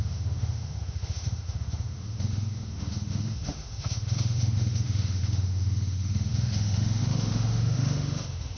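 A motor engine running steadily with a low hum, growing louder through the middle and fading away near the end.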